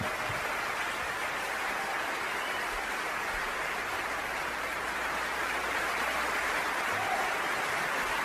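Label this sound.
audience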